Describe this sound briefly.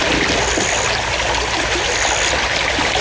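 River water running steadily.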